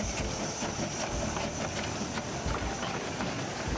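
Narrow-gauge (600 mm) steam locomotive running close by, with loud hissing steam from its open cylinder drain cocks over chuffing exhaust beats and wheel clatter.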